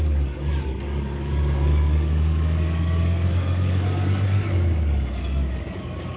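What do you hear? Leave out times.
A 1961 Land Rover's freshly rebuilt four-cylinder petrol engine pulls the vehicle along while it is driven up through the gears. The engine note climbs in each gear and drops briefly at each of several gear changes.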